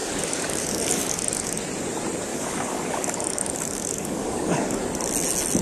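Steady wash of surf breaking on the shore, with a Shimano Sahara spinning reel being cranked in two short spells of high whirring, one near the start and one near the end.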